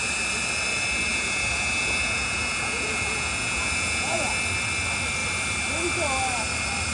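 Jet turbine of the Aftershock jet-powered fire truck running with a steady high whine, spooled up on the start line.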